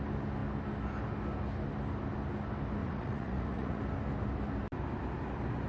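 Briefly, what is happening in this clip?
Steady low rumble of factory machinery with a constant hum.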